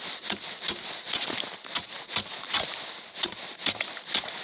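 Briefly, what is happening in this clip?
Ice chipper chopping open an ice-fishing hole that has refrozen with about an inch of new ice overnight.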